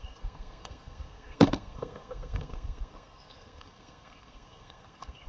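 A single sharp knock about one and a half seconds in, followed by a few lighter knocks, as someone moves about and handles gear in a small aluminium jon boat. Birds chirp now and then, and wind rumbles on the microphone at the start.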